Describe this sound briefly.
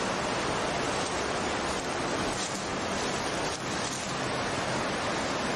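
Tsunami floodwater rushing inland, carrying masses of wooden debris: a steady, loud rush of water.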